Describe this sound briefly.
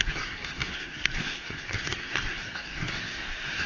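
Steady rain hissing down on pavement, with scattered sharp taps and knocks close to the microphone at irregular intervals.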